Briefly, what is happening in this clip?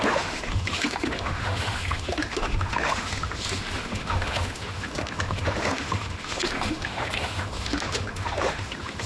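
Kayak paddle dipping and pulling through calm pond water, with a steady run of small splashes and trickles as water drips off the blades, over a low steady rumble.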